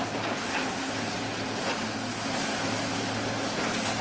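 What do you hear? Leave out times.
Electric-driven dowel mill running with a pole feeding through its feed rollers: a loud, steady machine din with a low hum and the hiss of wood being shaved.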